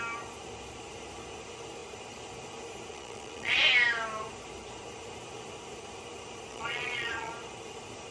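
Domestic cat meowing out of sight, calling for its owner in the shower: three drawn-out meows, each falling in pitch, at the start, about three and a half seconds in and about six and a half seconds in, the middle one the loudest.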